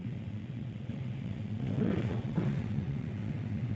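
ED4M electric multiple unit running along the track, heard from inside the carriage: a steady low rumble of wheels on rails, with a louder knock about two seconds in and a smaller one just after.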